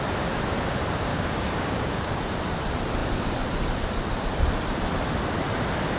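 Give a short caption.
Steady outdoor rushing noise.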